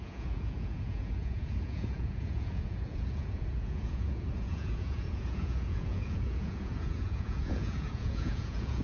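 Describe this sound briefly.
Freight cars, covered hoppers and a tank car, rolling past close by: a steady rumble of steel wheels on the rails, with an occasional knock.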